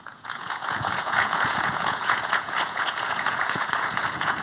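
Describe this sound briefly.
Audience applause, a dense patter of many hands clapping.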